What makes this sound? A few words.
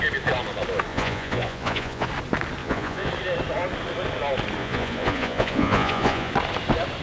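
footsteps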